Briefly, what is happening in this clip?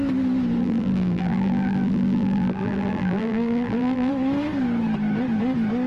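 Motorcycle engine of a lightweight Legend race car, heard from inside its cockpit, revving up and falling back again and again as it is driven hard around a tight course. It is not running right on this lap: the driver suspects it is running rich or lean, which he puts down to carburettor jets clogged by ethanol-fouled fuel.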